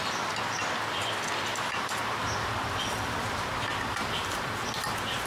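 A handful of small sharp clicks of needle-nose pliers and small metal parts against a rectifier's metal plate as a thermal cutoff switch is repositioned, the loudest about three and a half seconds in, over a steady low hiss.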